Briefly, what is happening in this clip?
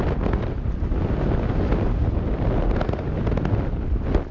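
Wind buffeting an action camera's microphone as a mountain bike rides the trail at speed, with a constant low rumble and many short knocks and rattles from the bike over rough ground.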